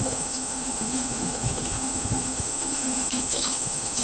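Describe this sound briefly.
Bathroom faucet running a thin, steady stream into a sink.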